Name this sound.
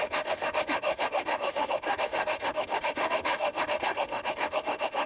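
metal file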